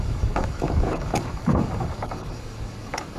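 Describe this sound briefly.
Knocks and clicks as an angler moves about the deck of a bass boat and handles a fishing rod.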